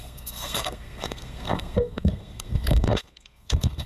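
Hands handling a plastic toy fire truck: scattered light clicks and knocks of plastic, with a cluster of louder knocks about three seconds in. The sound cuts out completely for about half a second just after.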